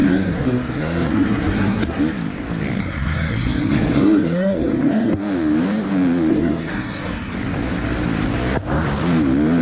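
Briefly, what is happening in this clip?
KTM 350 XC-F four-stroke dirt bike engine, heard from the rider's helmet, revving hard and dropping again over and over as the throttle is worked through the trail.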